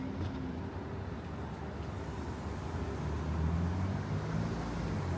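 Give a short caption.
City street traffic: a steady wash of passing cars and buses.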